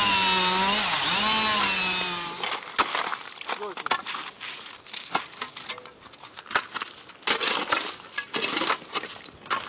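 Iron ice chisel chopping ice and shovels scraping through wet slush: irregular sharp strikes and scrapes, beginning about two and a half seconds in. Before that, a steady droning tone of wavering pitch stops abruptly.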